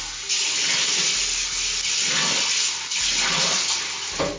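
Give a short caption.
Bathroom washbasin tap running while water is splashed onto the face from cupped hands, with a few sharper splashes.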